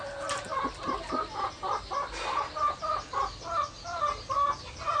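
Chickens clucking: a steady run of short repeated calls, about three a second.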